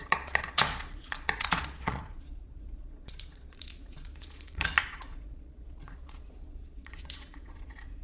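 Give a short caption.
Soy-sauce marinated crab (ganjang gejang) being handled and cut apart on a ceramic plate: irregular short cracks, snips and clicks as the blade goes through the shell and strikes the plate, with plastic rustling.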